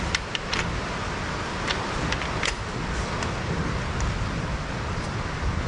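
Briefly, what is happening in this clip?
Scattered light metallic clicks and clinks of a socket and torque wrench being fitted and worked on the connecting-rod cap bolts of a John Deere engine, over a steady hiss of rain.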